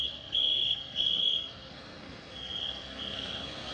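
Shrill warning whistle blown in short blasts, three quickly at the start and three more about a second later, the first three louder, over the hiss of the passing bunch on the road.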